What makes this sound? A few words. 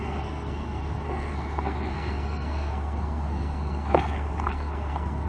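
kayak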